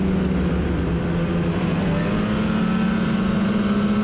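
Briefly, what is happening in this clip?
Snowmobile engine running steadily at trail speed over a constant rush of noise.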